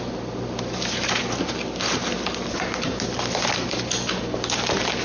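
Plastic wrap crinkling and crackling faintly as it is pulled off packaging by hand, in scattered small crackles that get busier about halfway through.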